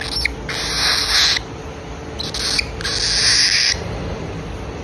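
Young cockatiel giving a few raspy hisses while being stroked, the longest two near the middle and towards the end, with brief squeaky chirps between them.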